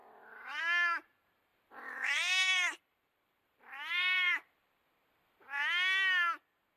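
A domestic cat meowing four times, about once every two seconds; each meow lasts about a second and rises then falls in pitch, the second one the loudest.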